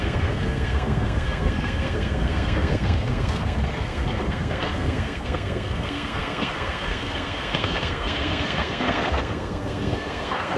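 A vehicle on the move: a steady low rumble of engine and road noise, with a faint steady whine above it.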